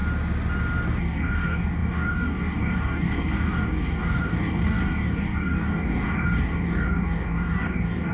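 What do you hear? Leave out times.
Heavy road-construction machinery running.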